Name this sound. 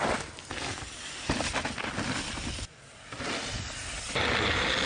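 blender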